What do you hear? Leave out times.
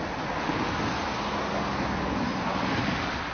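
Steam tank locomotive working slowly toward the listener across a steel truss bridge.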